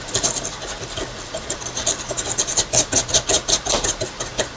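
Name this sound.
scrubbing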